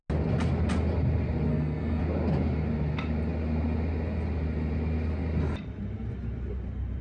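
A steady low mechanical hum, like a motor running, with a few sharp knocks in the first three seconds. The hum drops in level about six seconds in.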